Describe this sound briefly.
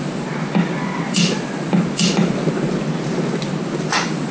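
Torque wrench clicking on the rear shock mounting bolts as they are tightened to 106 inch-pounds: about a dozen sharp single clicks at irregular intervals.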